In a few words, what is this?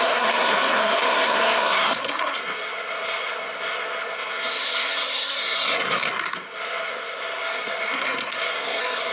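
model log loader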